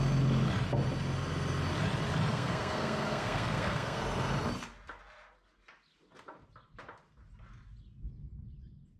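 Cordless drill running under load as its bit bores through plywood, for about five seconds, then stopping suddenly. A few light knocks and clicks of handling follow.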